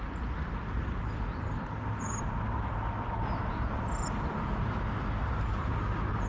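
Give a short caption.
Steady outdoor background rumble and hiss, with a few short, high bird chirps scattered through it.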